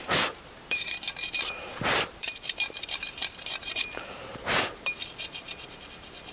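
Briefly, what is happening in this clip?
Metal hand tools clinking, rattling and knocking as they are gathered up and put away.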